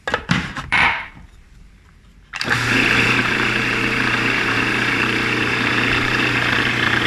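A few plastic clicks and knocks. About two and a half seconds in, a food processor's motor starts and runs steadily with a constant hum, mixing a wet semolina pasta dough.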